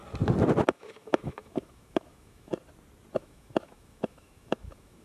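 Kitchen knife chopping green chillies on a wooden board: a sharp tap with each cut, about two a second at an uneven pace, stopping shortly before the end. About half a second in there is a louder burst of noise.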